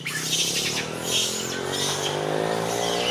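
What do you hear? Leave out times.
A few faint ticks.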